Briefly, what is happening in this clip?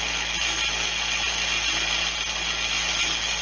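Belt grinder running steadily with a motor hum while steel is ground on the belt, smoothing the rough casting of a hatchet/hammer head. The high grinding hiss strengthens and eases as the steel is pressed and moved across the belt.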